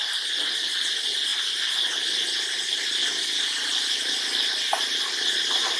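Steady high-pitched insect chorus, with a faint tick or two about four and a half seconds in.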